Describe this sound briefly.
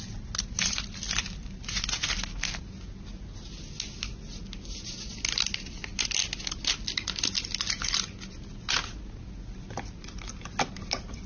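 Paper sachets of instant coffee and creamer being handled, crinkled and torn open, with scattered sharp clicks and taps as a wooden stirrer works in a ceramic mug.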